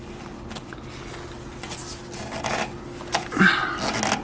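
PVC conduit being screwed by hand into the fitting on top of a load center: a few short plastic scrapes and knocks in the second half, the loudest about three and a half seconds in. A steady faint hum runs underneath.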